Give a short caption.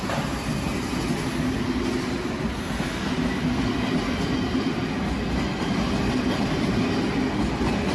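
SBB passenger train rolling along an underground station platform, a dense steady rumble with a hum.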